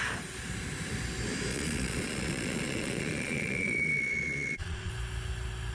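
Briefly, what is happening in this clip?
Air hissing out of a car tyre's valve stem as the broken valve core is unscrewed with a valve core tool.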